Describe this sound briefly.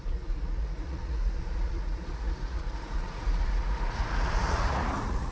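Steady rumble of riding on a bicycle: wind buffeting the handlebar camera's microphone and tyres hissing on wet tarmac.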